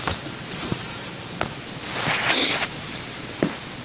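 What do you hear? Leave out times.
Scissors working into a small cardboard box.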